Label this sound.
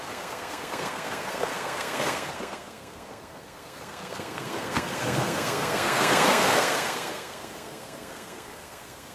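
sea waves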